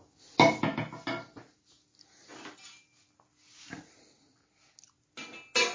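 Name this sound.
crêpe griddle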